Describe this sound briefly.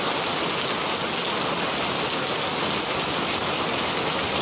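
Steady, even hiss like falling rain throughout.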